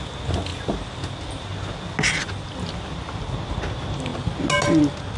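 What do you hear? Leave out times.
A few sharp clinks and knocks of cookware being handled.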